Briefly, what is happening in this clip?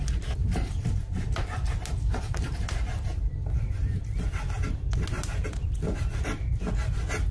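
Scattered clicks and taps of food and kitchen things being handled over a steady low hum.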